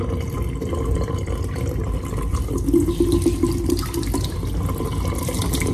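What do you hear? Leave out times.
Kitchen faucet running, its stream splashing over a small cast cement pot held under it and into a stainless steel sink as the pot is rinsed.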